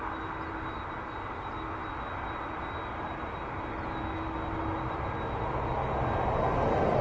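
Airbus A320 jet airliner on final approach with its landing gear down: a steady rushing jet noise that grows louder over the last couple of seconds as it closes in.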